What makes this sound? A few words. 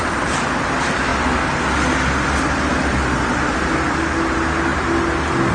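background noise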